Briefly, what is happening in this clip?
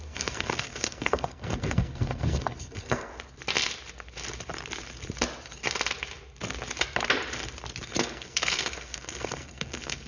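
Bare hands crushing and crumbling Picsil chalk blocks into powder: a dense, irregular run of crisp crunches and crackles.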